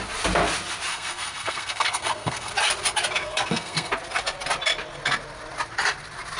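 Irregular clicks, knocks and rubbing from household things being handled and moved about at a kitchen sink, with a dull thump near the start.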